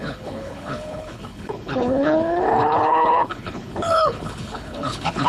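Chickens calling: a rooster crows once, one long call rising in pitch that cuts off sharply, about one and a half seconds in, followed a second later by a short falling squawk.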